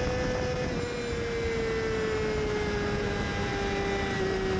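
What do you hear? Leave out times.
2019 Yamaha R6's 599 cc inline-four at full throttle.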